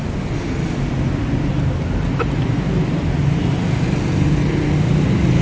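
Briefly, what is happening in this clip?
Street traffic noise: a steady low engine rumble that slowly grows louder.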